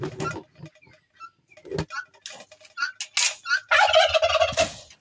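Domestic turkey gobbling, one loud call lasting about a second, about four seconds in, with shorter scattered sounds before it.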